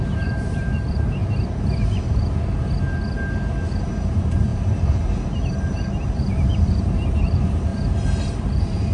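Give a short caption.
Southbound intermodal freight train rolling past, a steady low rumble of wheels on rail with no break or change.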